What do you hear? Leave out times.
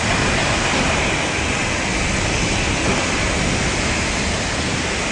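Freight train of oil tank wagons rolling very slowly along the rails: a steady noise of wheels on track.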